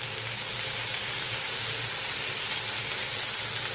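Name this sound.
frying pan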